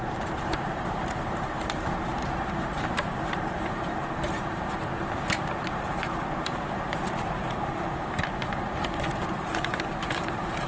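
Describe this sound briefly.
White paper being folded and creased by hand.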